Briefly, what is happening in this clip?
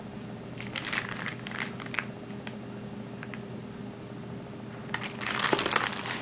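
Clear plastic bag packaging crinkling as it is handled, in several separate bursts of rustling, over a steady low hum.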